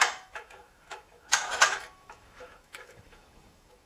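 Metal clattering and clicks from handling a homemade toe jack on a hanging scale's hook: two short clattering bursts about a second and a half apart, then light scattered clicks.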